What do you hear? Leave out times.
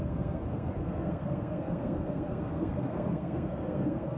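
Steady in-flight cabin drone of a Boeing 737-700, its CFM56-7B engines and the airflow over the fuselage heard from a window seat over the wing. The noise is low and even, with no changes in pitch or level.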